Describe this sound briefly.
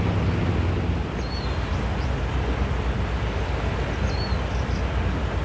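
Distant motorboat engine droning with a steady low hum over a hiss of wind and sea.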